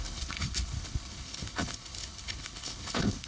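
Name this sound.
car door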